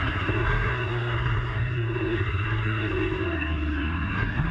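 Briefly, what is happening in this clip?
Racing superbike engine at high revs, heard onboard.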